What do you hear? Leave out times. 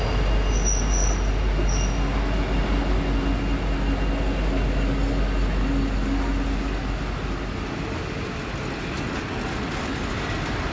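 A passenger train hauled by an N class diesel-electric locomotive running into a station.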